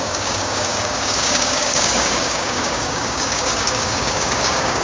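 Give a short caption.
Honeybees buzzing, faint under a steady hiss of background noise.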